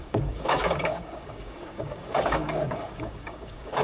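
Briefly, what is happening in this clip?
de Havilland Tiger Moth's Gipsy Major engine being turned over by hand at the propeller.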